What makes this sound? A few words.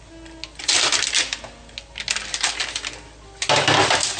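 sheet pan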